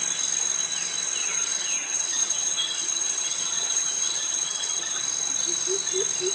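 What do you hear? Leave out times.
Tropical forest chorus of cicadas and crickets.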